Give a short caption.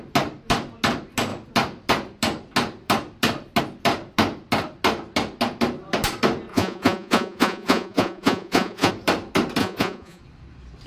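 Hand hammer beating the bent edge of a Toyota Innova's sheet-metal bonnet straight during dent repair.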